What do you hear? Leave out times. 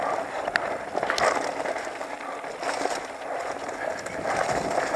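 Mountain bike descending a rough dirt trail: the steady rumble of tyres over dirt and stones, with constant rattling and knocks from the bike and wind on the microphone.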